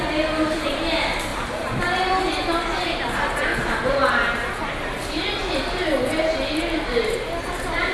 B&Q, Taipei City - Checkout counters
in the B&Q plc, in the Checkout counters
3 May 2014, ~18:00